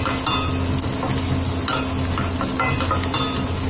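Wooden spatula stirring sliced onion and garlic in a stainless steel frying pan, with scattered light clicks against the pan over a faint sizzle of hot oil as they are sautéed until fragrant.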